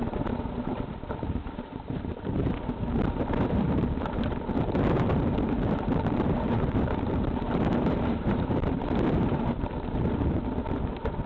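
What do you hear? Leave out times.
Riding noise on a rough, leaf-covered forest trail: wind buffeting the camera microphone, with rumble, rattling and scattered knocks.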